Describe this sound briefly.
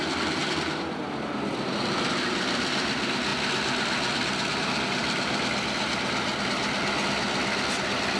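Diesel road-switcher locomotives running steadily as they roll slowly past at close range, a constant engine drone under the train's rumble.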